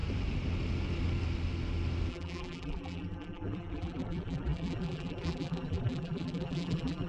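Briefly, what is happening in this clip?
Honda CBR1100XX Blackbird's inline-four engine running at a steady road speed, with wind rushing over the microphone.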